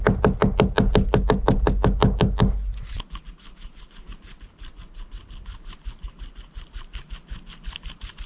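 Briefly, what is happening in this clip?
Hand-held stone pounding long green leaves against a weathered dead log.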